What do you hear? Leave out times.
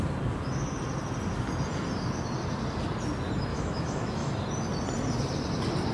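Class 156 Sprinter diesel multiple unit approaching slowly.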